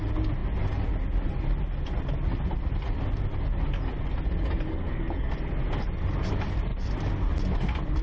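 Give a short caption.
Land Rover Defender 110's 300Tdi 2.5-litre four-cylinder turbodiesel engine running as the vehicle drives along a rough, stony track. Many short knocks and rattles from the vehicle are heard over the steady engine rumble.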